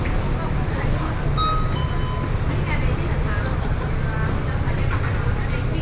walking In the Street, Traffic Sound, Motorcycle Sound, Clammy cloudy, Binaural recordings, Zoom H4n+ Soundman OKM II
Taipei City, Taiwan, 10 February 2014, 15:25